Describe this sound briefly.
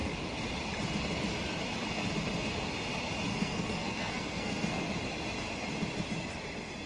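ED75 electric locomotive hauling a train of long-rail flat wagons passing by. The rumble builds as the locomotive approaches.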